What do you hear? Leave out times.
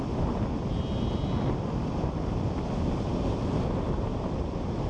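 Airflow of a paraglider in flight buffeting the camera microphone: a loud, steady rumbling wind noise.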